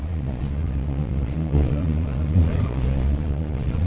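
Steady low rumble inside the passenger saloon of a Class 142 Pacer diesel railbus, its underfloor engine running, growing a little louder about two seconds in.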